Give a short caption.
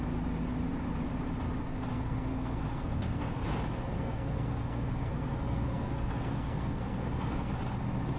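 Cabin running sound of a Nissan Diesel RM route bus (U-RM210GSN) under way: its 6.9-litre FE6 diesel engine drones steadily, its pitch shifting now and then with the throttle and gears, with a few faint knocks and rattles from the body.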